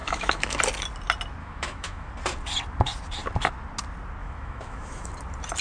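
Irregular wooden knocks, clicks and scrapes, densest in the first second and a half and again around three to four seconds in, over a steady low rumble.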